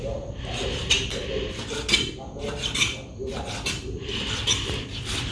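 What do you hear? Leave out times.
Large kitchen knife cutting raw pig liver on a thick round wooden chopping block: repeated, uneven wet slicing strokes with knocks of the blade on the wood.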